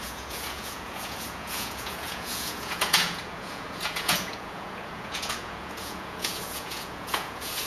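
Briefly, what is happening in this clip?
A metal door handle and lock being worked and the front door swung open: a few sharp clicks and knocks.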